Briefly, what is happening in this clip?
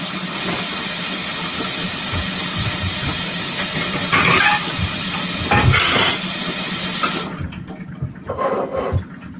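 Cups and cutlery clinking over a steady background hiss and hum.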